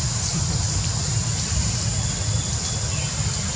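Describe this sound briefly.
Outdoor tree-canopy ambience: a steady low rumble under a continuous high-pitched insect drone, with a few faint short falling chirps.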